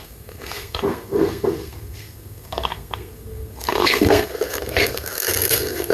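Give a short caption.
Plastic shrink wrap being torn and peeled off a DVD case, crinkling and crackling with scattered taps.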